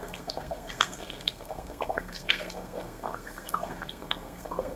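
Thick paneer butter masala gravy simmering in a kadai and being stirred with a silicone spatula: faint, irregular wet plops and bubbling pops.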